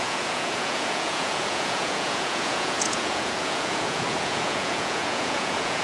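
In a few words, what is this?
ocean surf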